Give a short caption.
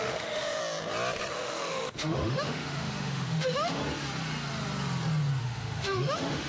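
A Ford Mustang's V8 revving repeatedly through its exhaust.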